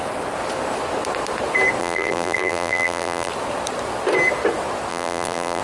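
A 2004–2009 Toyota Prius answering its key fob: four short, quick beeps from the car, mixed with dull clunks of the door locks working, then two more clunks a little later. The car is responding to the fob's new CR2032 battery.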